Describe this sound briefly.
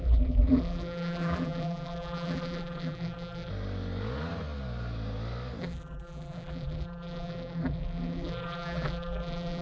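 Honda CRF450X's single-cylinder four-stroke engine working in low gear, its pitch rising and falling with short, repeated blips of throttle as the dirt bike picks its way over loose rocks.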